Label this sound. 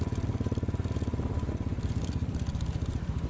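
motorcycle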